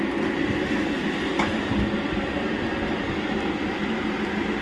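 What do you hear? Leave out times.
LPG gas burner running at full flame under a wok of simmering soup: a steady rushing noise.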